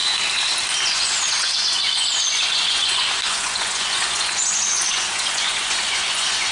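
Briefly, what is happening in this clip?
Songbirds singing: a long series of short, high, down-slurred notes and several buzzy trills. Under them is a faint crackling patter from a pileated woodpecker digging with its bill into loose soil and a rotten buried root.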